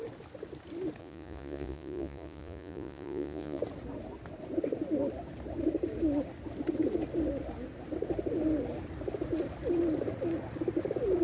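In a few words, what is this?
pigeon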